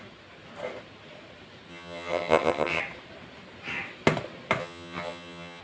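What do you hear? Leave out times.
A steel serving spoon scooping cooked rice out of a metal pressure cooker and knocking against the cooker and a steel plate: a string of sharp metal clinks.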